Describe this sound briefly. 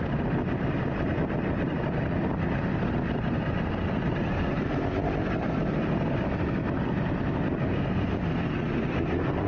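Outboard motor of a small open fishing boat running steadily as the boat moves in through shallow water, with water churning along the hull.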